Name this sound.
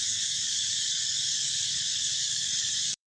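cicadas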